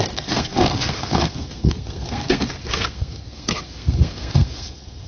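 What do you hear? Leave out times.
A bundle of copper wire being handled: irregular crackling, rustling and sharp clicks, several of them louder strokes.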